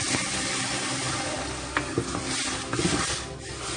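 Water poured into a hot pot of potatoes frying in tomato pulp, hissing and sizzling on contact. The hiss is steady for about two seconds and then eases as a plastic spatula stirs, with a few light knocks against the pot.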